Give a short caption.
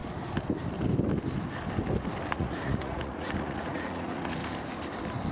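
Mountain bike ridden along a dirt single-track trail, heard from a camera on the move: steady wind noise on the microphone with uneven low rumbling swells, and a few sharp knocks and rattles from the bike over bumps.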